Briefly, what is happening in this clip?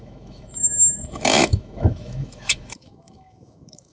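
Outdoor street ambience with a steady low traffic rumble.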